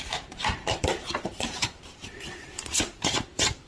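Tarot cards being shuffled by hand: a run of quick, sharp card slaps and flicks that lulls about two seconds in, then picks up again with a few more near the end.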